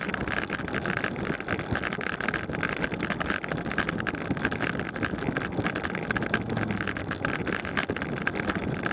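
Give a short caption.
Wind rushing over the microphone of a camera mounted on a road bike riding at about 23 mph, together with tyre and road noise. Frequent small clicks and rattles run through it.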